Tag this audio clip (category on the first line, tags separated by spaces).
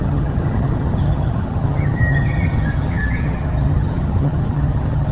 Soundscapes > Nature
alice-holt-forest artistic-intervention data-to-sound field-recording modified-soundscape natural-soundscape phenological-recording raspberry-pi soundscape weather-data